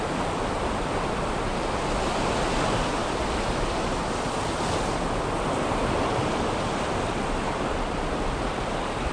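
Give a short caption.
Sea surf breaking and washing up a sandy beach, a steady rushing noise. A few brief low rumbles of wind buffet the microphone.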